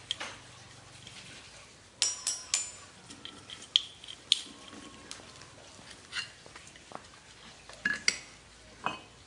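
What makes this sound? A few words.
metal scraping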